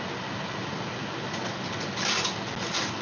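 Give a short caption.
A pot of spaghetti boiling hard on a gas burner: a steady hiss of bubbling water.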